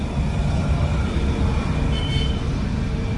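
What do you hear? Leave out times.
Steady low rumble of road traffic.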